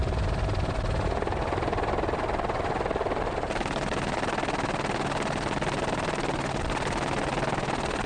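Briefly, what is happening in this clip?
Steady drone of a helicopter's rotor and engine with rushing wind.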